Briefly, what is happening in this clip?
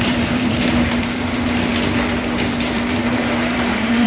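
Countertop blender blending a fruit-and-avocado smoothie.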